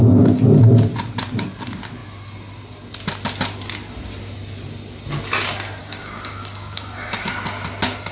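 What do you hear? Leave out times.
Stainless steel mesh sieve being shaken and tapped to sift flour and cocoa into a plastic bowl: irregular light taps and rattles throughout.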